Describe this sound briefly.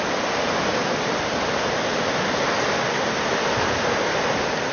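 Ocean surf.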